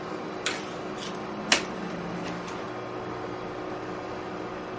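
A few sharp taps or clicks, the two loudest about a second apart, over a steady low hum.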